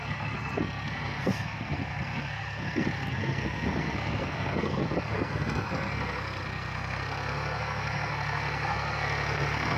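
John Deere tractor's diesel engine running steadily while it pulls a tillage implement through turned soil. Scattered knocks and clatter come through the first half or so.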